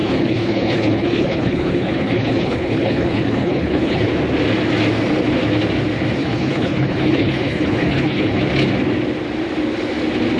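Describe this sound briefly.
Venice vaporetto (waterbus) under way: its diesel engine drones steadily under the rush of churned water in its wake.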